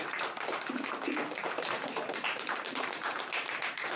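A small group applauding: many quick, irregular hand claps overlapping, with a short call or two mixed in near the start.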